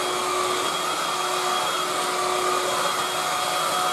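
Tefal Dual Force TY6751 cordless stick vacuum running steadily at its higher power setting: an even, high motor whine over a rush of air.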